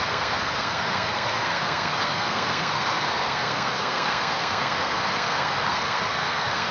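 Heavy rain pouring steadily onto trees and foliage: a dense, even hiss that holds at the same level throughout.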